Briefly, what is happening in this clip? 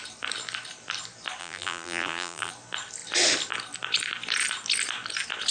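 A young tabby kitten suckling from a milk bottle.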